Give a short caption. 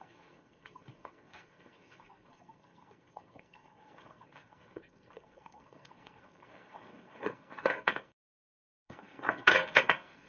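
Handling noises around a washing machine: a plastic laundry-liquid bottle and other items knocked and shuffled, with scattered clicks.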